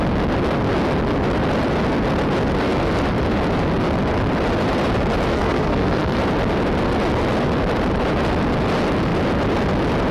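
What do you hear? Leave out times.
Steady wind buffeting and road noise with an engine drone underneath, picked up by the microphone of a camera on a moving vehicle. It is loud enough to sit at full scale throughout.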